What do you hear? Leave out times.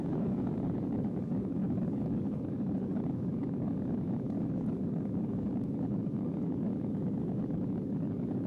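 Cabin noise of an Embraer 195 jet airliner just after a night takeoff: the CF34 turbofans and the rushing air make a loud, steady rumble.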